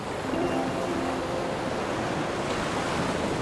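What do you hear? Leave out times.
Sea waves washing.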